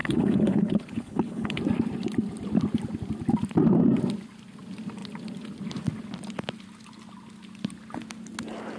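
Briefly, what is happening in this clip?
Muffled underwater noise picked up by a phone held under the sea.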